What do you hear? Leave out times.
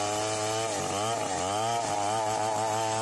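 Two-stroke chainsaw with a long bar cutting deep into the trunk of a large mahogany tree.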